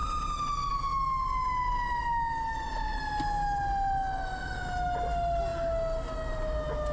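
Fire truck siren winding down, its pitch falling slowly and steadily, over the low rumble of the truck's engine, heard from inside the cab.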